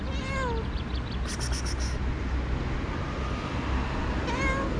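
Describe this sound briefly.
Tabby cat meowing.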